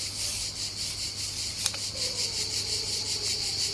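A hand rubbing the dusty lid of an old metal tin can, with one small click a little before halfway. Behind it is a steady, pulsing chirring of insects, and a faint wavering tone comes in about halfway.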